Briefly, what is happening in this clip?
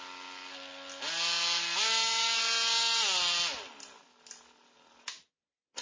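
Vityaz VMR-12 cordless oscillating multi-tool motor running. Its whine steps up in speed several times to a loud peak.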